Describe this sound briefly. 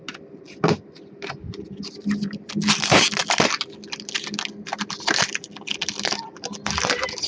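Trading card pack wrapper being torn open and crinkled, with cards being handled and flicked against each other.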